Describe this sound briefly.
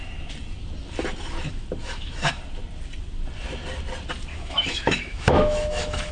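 Cleaver chopping beef brisket and tendon into chunks on a thick wooden chopping board.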